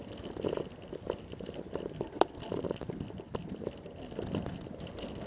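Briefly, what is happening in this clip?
Irregular rattling, knocks and scrapes of handling noise from a moving camera, over a steady outdoor hiss.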